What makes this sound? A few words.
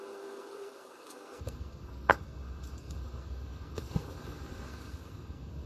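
magnet splash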